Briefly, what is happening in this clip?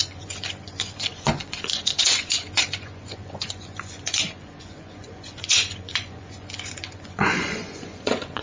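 Plastic clicks and rattles of a vintage Generation 2 Optimus Prime toy being transformed by hand from truck cab to robot, its parts being swung and snapped into place.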